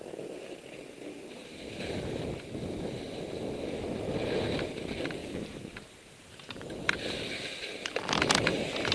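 Skis sliding and scraping over packed snow during a downhill run, with wind rushing over the microphone; it dips briefly, then grows louder with sharp crackling scrapes near the end.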